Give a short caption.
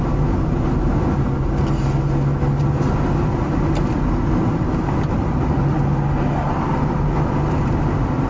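A car's engine and tyre noise heard from inside the cabin while driving: a steady low drone.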